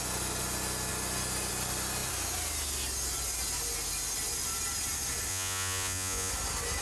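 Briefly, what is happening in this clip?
Portable band sawmill running under power, its engine droning steadily as the band blade saws an Eastern White Cedar log.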